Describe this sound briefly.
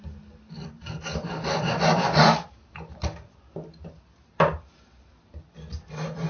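Handsaw cutting across a beech mallet-handle blank, sawing the tenon shoulders with fast, even strokes.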